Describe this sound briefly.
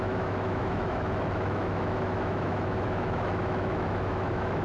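Motorcycle cruising steadily at highway speed: the engine drones under a loud, even rush of wind on the mounted camera.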